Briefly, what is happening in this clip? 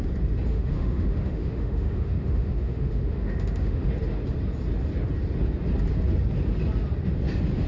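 A New York City subway Q train car running along the track: a steady, loud, low rumble of the moving train.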